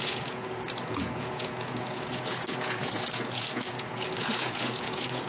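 Plastic packaging crinkling and rustling as it is handled and opened by hand, with irregular small clicks and one sharp click about a second in.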